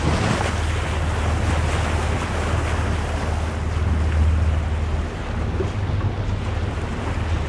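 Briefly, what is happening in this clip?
Wind buffeting the microphone in gusts over the steady rush of sea water and waves.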